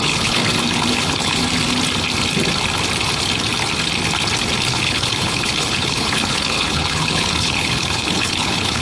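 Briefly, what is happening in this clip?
Water running steadily from a wall tap into a plastic basin and spilling over its rim.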